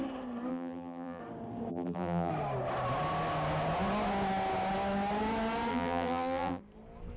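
Toyota AE86 drift car's engine, its note falling over the first few seconds. It then holds steady revs while the tyres squeal loudly through the slide. The sound cuts off suddenly near the end.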